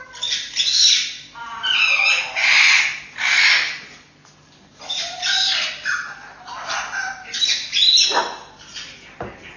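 Parrot squawking repeatedly: a series of loud, harsh calls with a brief lull about halfway through.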